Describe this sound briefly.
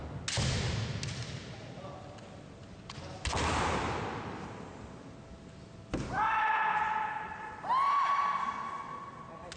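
Kendo exchanges in a gymnasium hall: four sudden loud bursts of foot stamps on the wooden floor, bamboo shinai strikes and shouts that echo away.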